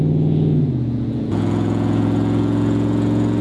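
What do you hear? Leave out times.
A 2000 Dodge Dakota's 4.7-litre V8 revving hard during a burnout, the rear tires spinning.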